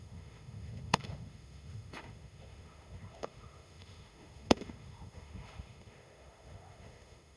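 Baseballs popping into a catcher's mitt: two sharp, loud smacks about three and a half seconds apart, with a few fainter knocks between, over a low rumble.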